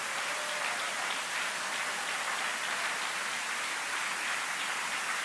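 Congregation applauding steadily, an even patter of many hands clapping.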